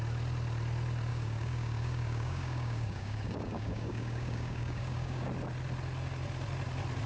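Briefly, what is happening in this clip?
A motor vehicle's engine running steadily while driving along a bumpy dirt track.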